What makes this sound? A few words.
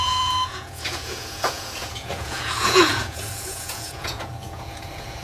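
patient monitor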